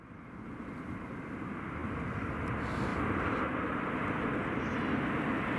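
Jet engines of an Airbus A321 rolling down the runway just after touchdown: a steady rushing engine noise that builds over the first two seconds, then holds.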